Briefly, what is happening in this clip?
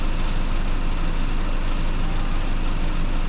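Irisbus Citelis Line city bus's diesel engine idling steadily, heard from inside the passenger cabin.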